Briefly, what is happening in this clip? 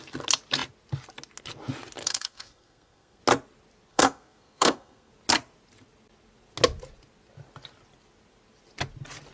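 Hands squeezing and kneading clear jelly slime, giving clusters of wet clicks and pops with quiet gaps between them.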